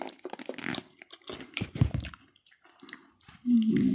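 A person chewing jalapeño peppers with the mouth closed: soft, irregular wet clicks and crunches. Near the end there is a short voiced murmur.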